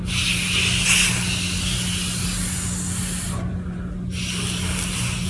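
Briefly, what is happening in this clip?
Breath blown hard through a thin drinking straw onto wet watercolour paint, a breathy hiss.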